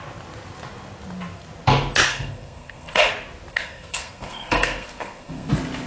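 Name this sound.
knocking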